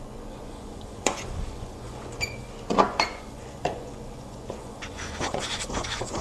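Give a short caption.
Metal forks mixing noodles on an aluminium-foil tray.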